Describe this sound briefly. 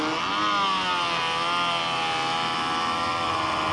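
Handheld electric planer running and cutting along the edge of a wooden door panel, its motor whine dipping and rising in pitch again and again.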